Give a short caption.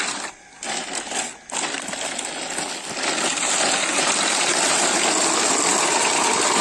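Plastic toy dump trucks pushed along gravel, their wheels crunching and rattling over the loose stones.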